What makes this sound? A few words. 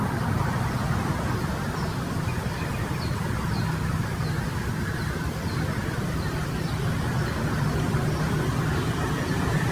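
vehicle engine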